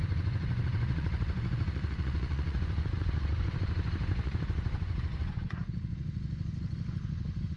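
KTM 1290 Super Duke R V-twin engine running at low revs while the bike creeps along at walking pace, a steady low throb. The sound thins about five and a half seconds in, and there is a sharp click near the end.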